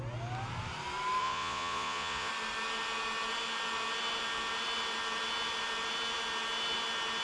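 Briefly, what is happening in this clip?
Heat gun switched on.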